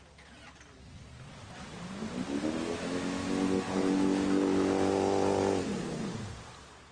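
Off-road 4x4's engine revving up, held at high revs for about three seconds, then dropping back off.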